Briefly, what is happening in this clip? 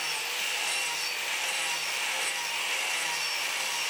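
Hand-held angle grinder with a sanding disc running continuously against red hardwood, a steady motor whine that wavers in pitch as the disc is pressed into and eased off the curved surface, over the scratch of abrasive grinding down the wood.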